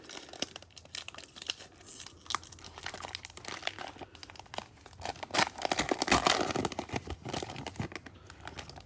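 Foil Panini Prizm trading card pack crinkling and tearing as it is ripped open by hand, in a run of irregular crackles, loudest about five and a half to six and a half seconds in.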